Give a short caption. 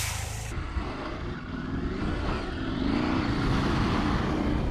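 A trail motorcycle splashes through a deep puddle.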